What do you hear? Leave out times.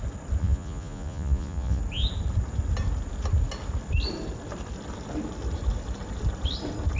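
Metal spatula stirring a thick curry in a steel wok, with a few light clicks and scrapes over a low rumble.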